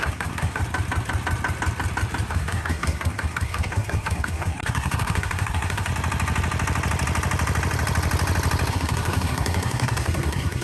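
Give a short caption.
Two-wheel walking tractors' single-cylinder diesel engines running with a steady, fast chug.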